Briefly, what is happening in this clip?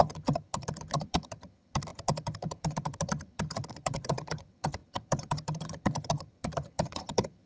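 Typing on a laptop keyboard: rapid, uneven key clicks in steady runs, broken now and then by short pauses.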